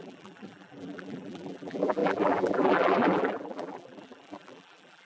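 Wind buffeting the microphone outdoors: a gust swells about one and a half seconds in and lasts under two seconds, the loudest sound, over a quieter background of faint wind.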